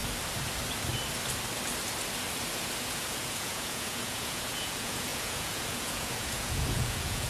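Wind buffeting an outdoor microphone: a steady hiss with low rumbling gusts near the start and again from about six and a half seconds in.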